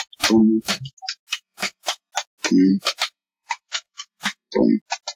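Rapid ticking of an on-screen spinning name-picker wheel, about four or five sharp ticks a second, spacing out a little as the wheel slows.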